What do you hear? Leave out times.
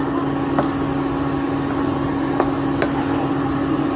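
Wooden spatula stirring thick semolina halwa in a nonstick pan: soft scraping with a few irregular light knocks of the spatula against the pan, over a steady low hum.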